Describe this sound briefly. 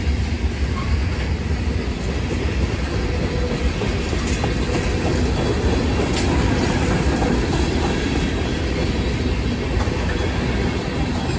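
Freight cars of a long manifest train rolling past at close range: a steady, continuous rumble of steel wheels on the rails.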